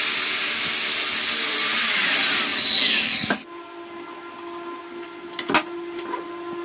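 Handheld circular saw running through plywood along a metal guide rail, with a falling whine in its last second before the sound cuts off abruptly about three and a half seconds in. After that only a faint steady hum and one sharp click.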